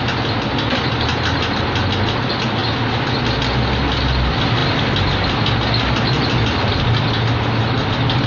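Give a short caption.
Steady low hum under an even background noise.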